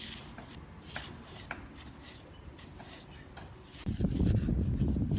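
Hands digging and scraping in wet, muddy sand, with small clicks and swishes as clumps are scooped aside. About four seconds in, a loud low rumble sets in and covers the rest.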